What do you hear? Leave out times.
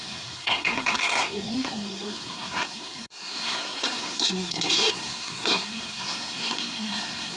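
Metal spoon stirring and scraping laing (taro leaves in coconut milk, with pork and chilies) around a metal wok, over a steady sizzle of the dish frying in its rendered oil.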